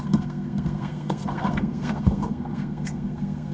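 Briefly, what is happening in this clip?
A steady low hum with scattered clicks and knocks of handling.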